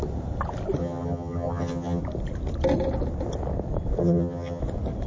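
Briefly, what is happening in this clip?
Water lapping and slapping against a plastic kayak's hull, with scattered small knocks, over a steady low rumble.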